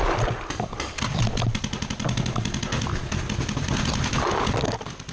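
Paintball markers firing rapidly: a fast string of sharp pops, about ten a second, starting about a second in and stopping near the end.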